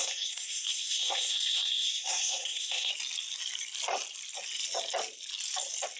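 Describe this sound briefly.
Bacon strips frying in a hot pan on a camp stove.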